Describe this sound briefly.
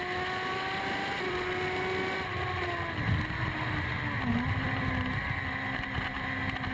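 BMW S1000RR inline-four sport bike engine running hard at high revs, heard from onboard with wind rush over the microphone. The engine note sags a little mid-way.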